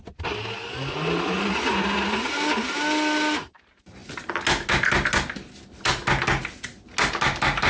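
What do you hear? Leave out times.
NutriBullet blender grinding roasted hazelnuts to powder, worked in many short, rapid pulses.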